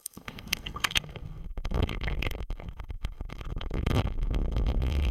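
River current rushing against a camera held underwater, heard as a muffled rumble that starts faint and turns loud about one and a half seconds in, with scattered clicks and knocks.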